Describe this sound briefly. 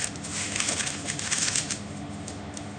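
Plastic spatula scraping and pressing a thick leek batter across baking paper in a pan.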